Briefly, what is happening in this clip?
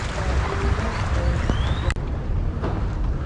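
Wind buffeting the camera microphone outdoors by the sea.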